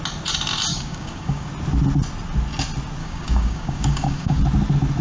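Light, scattered clicks and small metal handling noises as hands fit and adjust a motorcycle's front brake cable and lever arm at the wheel hub, over a low, uneven rumble of handling.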